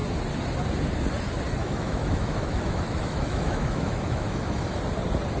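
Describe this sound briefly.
Fast, churning river water rushing steadily below, with wind on the microphone.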